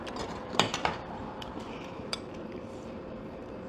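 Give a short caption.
Metal spoons and a ladle clinking and scraping against stainless steel rice bowls and a stew pot in irregular short knocks, with chewing between them. A faint steady hum runs underneath.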